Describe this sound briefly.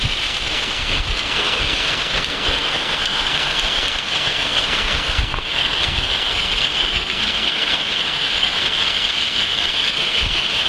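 Heavy rain pouring down steadily in a thunderstorm, a dense unbroken hiss.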